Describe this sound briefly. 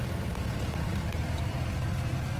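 Heavy farm-machinery engine running steadily with a low, even rumble.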